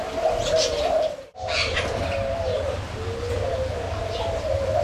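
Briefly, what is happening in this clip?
Caged spotted doves (colour-mutation tekukur) cooing, one low coo phrase after another, with a few brief noisy rustles.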